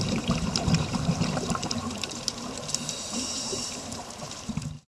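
Underwater reef sound through a dive camera's housing: a low bubbling rumble with many fine crackling clicks over it, cutting off suddenly about five seconds in.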